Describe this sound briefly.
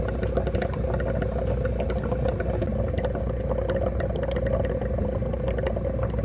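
Brine shrimp hatchery's 2-watt mini air pump humming at full power, with air bubbling hard up through the salt water in a soda bottle to keep the eggs suspended.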